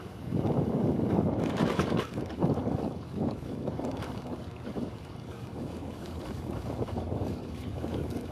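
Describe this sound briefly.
Wind buffeting the camera's microphone while cycling, over a steady low hum.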